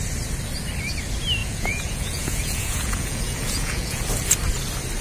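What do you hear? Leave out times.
Rural outdoor ambience: a low steady rumble under scattered short bird chirps and a faint steady high-pitched tone, with a couple of brief sharp clicks.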